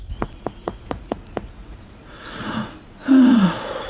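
Six quick, light clicks in the first second and a half, then a breathy sigh about three seconds in that falls in pitch. The sigh is the loudest sound.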